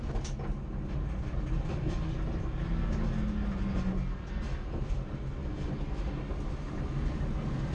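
Steady low rumble with constant rattling and clicking from the stripped interior of a roll-caged race car moving slowly over rough ground. A low hum swells briefly around the middle.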